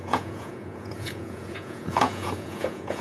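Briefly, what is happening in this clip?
Scattered single clicks and taps on a computer keyboard at a desk.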